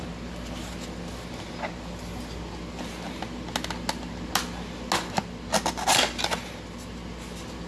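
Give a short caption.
Cardboard toy box and paper being handled.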